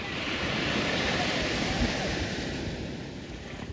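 Small surf wave washing up a sandy shore: a hiss that swells over the first second, holds, and fades away after about three seconds.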